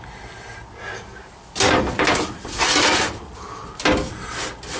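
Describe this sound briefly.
A loose sheet-steel floor patch panel being slid, pushed and shifted against a 1966 Ford F100's cab floor while it is trial-fitted, making irregular scraping and rubbing of metal on metal with a few sharp knocks.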